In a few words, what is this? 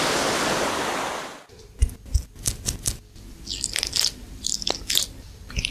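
ASMR triggers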